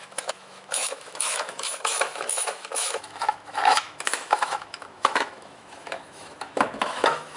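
Irregular metallic clinks, scrapes and rattles as the belt-cover nuts, the cover and the drive belt are worked off the blade arm of a Husqvarna K760 cut-off saw by hand. The sounds come in busy clusters near the start and again near the end.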